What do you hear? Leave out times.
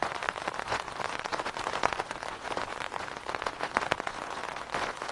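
Soft, steady rain: an even hiss of many small drops pattering, with no letup.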